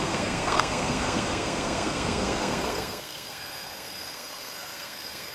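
Steady rushing of a waterfall, loud at first and then dropping to a quieter rush about two and a half seconds in. A thin, steady high-pitched tone runs under it, and a single click comes about half a second in.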